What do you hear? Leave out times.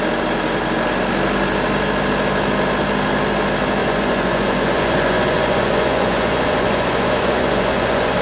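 Large homemade band sawmill running, a loud, even mechanical noise.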